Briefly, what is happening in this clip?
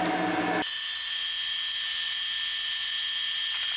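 Milling machine's power feed driving the table under a long end mill taking a very light cut, a steady high machine whine.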